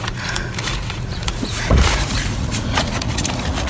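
Steady low hum inside a car, with one dull thump a little under two seconds in.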